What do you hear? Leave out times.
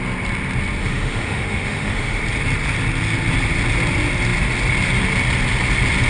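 Inside the cabin of a 2008 Audi RS4 at track speed: its 4.2-litre V8 running hard under heavy wind and road noise.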